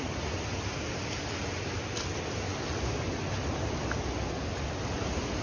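Steady outdoor noise of sea surf and wind, with a heavy low rumble, and a single brief click about two seconds in.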